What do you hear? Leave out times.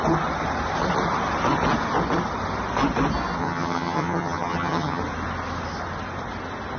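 Steady road traffic noise from cars and larger vehicles passing close by on a busy bridge roadway.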